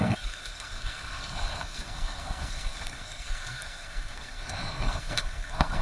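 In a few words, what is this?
stream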